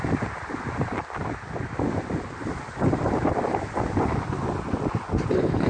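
Wind buffeting the phone's microphone in irregular gusts, louder from about halfway through.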